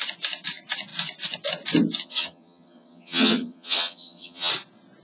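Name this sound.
brush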